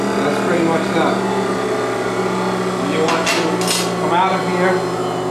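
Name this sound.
grinder motor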